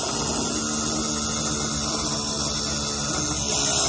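Fidget spinner spinning in a vacuum: a steady hum from its bearings, heard only because it conducts through the glass jar into the stainless steel pot, not through the air. Part of the hum drops out about three and a half seconds in.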